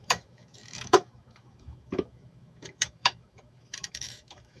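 Irregular clicks and taps from hands handling a CRT television's circuit board, cables and connectors, with a couple of short rustles.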